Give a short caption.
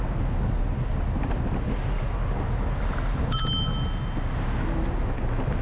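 Bicycle bell rung in short groups of dings: three quick ones, a single one.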